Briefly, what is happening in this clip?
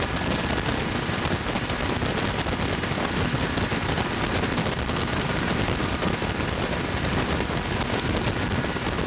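BMW S62B50 V8 idling steadily in the rally car on the dyno.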